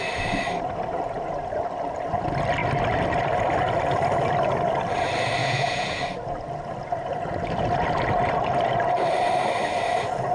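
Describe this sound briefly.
Scuba diver breathing through a regulator underwater: a short hissing inhalation.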